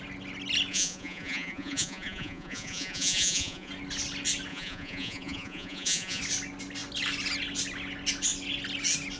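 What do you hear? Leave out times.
Parakeet (budgerigar) chicks chirping and squawking in dense, rapid short calls, typical of chicks begging to be fed by the adult male. A steady low hum runs underneath.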